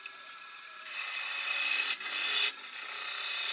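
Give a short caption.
Wood lathe at work.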